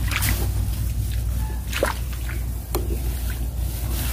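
Small splashes and squelches of water and mud as feet and hands move in a shallow, muddy ditch, with a few sharper splashes about half a second, two and three seconds in, over a steady low rumble.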